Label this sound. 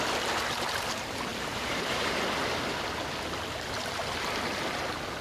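waves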